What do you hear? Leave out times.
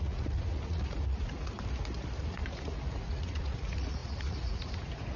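Small wood fire in a tin stove crackling with scattered sharp pops, against a steady low rumble of wind buffeting the microphone.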